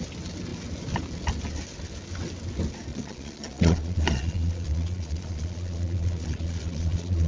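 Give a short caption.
Car cabin noise while driving in light rain: a steady low rumble of engine and tyres on the wet road.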